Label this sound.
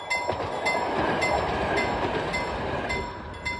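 level crossing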